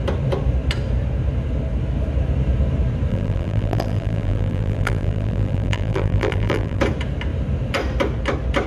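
Sharp metallic clicks and clinks from hand tools working the bolts of a Zamboni ice resurfacer's blade bearing housing, irregularly spaced and coming faster in the last three seconds, over a steady low rumble.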